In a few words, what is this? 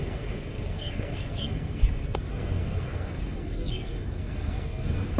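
knife chopping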